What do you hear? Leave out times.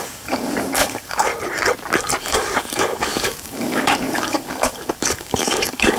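Close-miked chewing of grilled grilling cheese: a run of wet mouth clicks and smacks.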